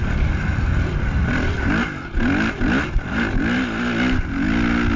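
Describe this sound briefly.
Honda CRF450 dirt bike's four-stroke single-cylinder engine revving up and down while riding through sand, with the chassis and suspension clattering over bumps.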